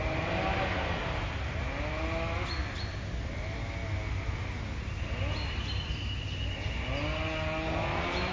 Arona. Chainsaws and green woodpecker
Morning in a chestnut grove. Nearby the workers are cutting trees with chainsaws.